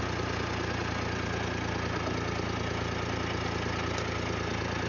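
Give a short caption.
Massey Ferguson 135 tractor's four-cylinder gasoline engine running steadily under way.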